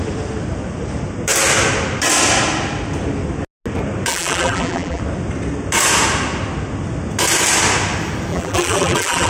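Air rifle shots in a shooting hall: about seven sharp pops at irregular intervals, two pairs close together, each with a short echo, over a steady background hiss.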